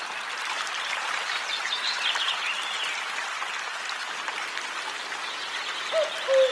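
Steady flowing water of a stream, with a few faint bird chirps, and a short two-note bird call near the end.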